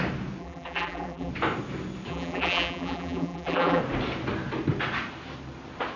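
About seven irregular clicks and knocks, roughly a second apart, from a Shimano Ultegra 14000 spinning reel being handled as it is greased. The loudest knock comes about three and a half seconds in.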